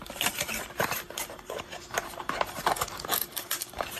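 Small kraft-cardboard box handled and pried at by fingers: irregular small clicks, scrapes and rubs of card.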